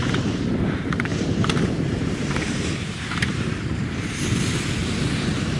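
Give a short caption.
Wind buffeting the camera microphone: a steady low rumble with a few faint ticks scattered through it.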